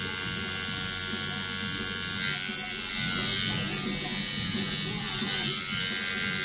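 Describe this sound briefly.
Tattoo machine buzzing steadily as an 18 round liner needle draws outlines into skin.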